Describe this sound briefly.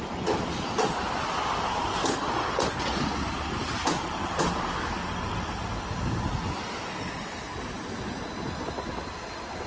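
Ganz KCSV-7 articulated tram running on the rails: a steady rumble of wheels on track.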